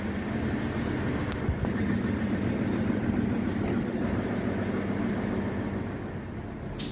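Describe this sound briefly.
SKPL SD85 diesel multiple unit running at the platform.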